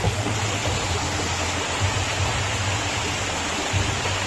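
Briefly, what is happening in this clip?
Waterfall splashing steadily, an even rush of falling water, with a low rumble that comes and goes.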